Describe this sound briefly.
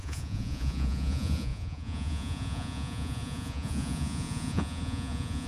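Rollback truck's engine running steadily while its tilted bed lets a car down.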